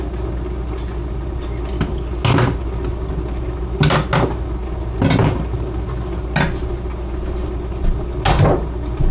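Kitchen utensils and dishes being handled and set down on a counter: about half a dozen sharp knocks and clatters spread over several seconds, the loudest a couple of seconds in, over a steady low hum.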